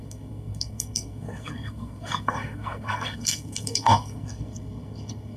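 Light rustling and small taps of cardstock and designer paper being handled and laid onto a card panel, with one sharper click about four seconds in.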